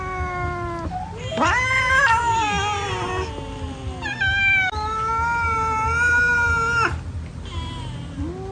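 A crowd of cats meowing, long drawn-out meows overlapping one another, with one long steady meow in the middle. These are hungry cats calling for food.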